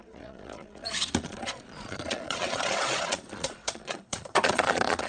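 Beyblade Burst spinning tops whirring and scraping across a plastic stadium floor, with many sharp clicks as they strike each other and the walls, and two longer stretches of grinding.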